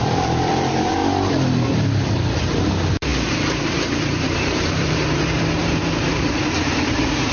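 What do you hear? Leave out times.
Small motorcycle engine running.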